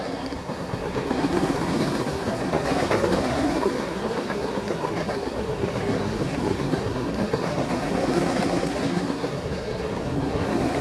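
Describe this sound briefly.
Freight train tank cars rolling past close by.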